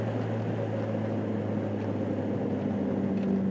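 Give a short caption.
Car engine and road noise heard from inside the cabin while driving at steady speed. The engine note holds steady.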